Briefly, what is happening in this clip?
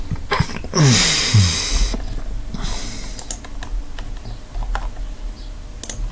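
Sparse clicking at a computer.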